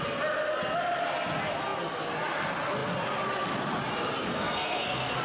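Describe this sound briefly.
A basketball bouncing on a hardwood gym floor during a children's game, with overlapping shouts from players and spectators echoing in the large hall.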